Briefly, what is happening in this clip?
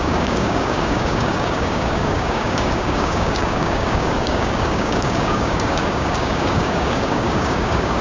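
Steady, even hiss like falling rain, with scattered light ticks throughout.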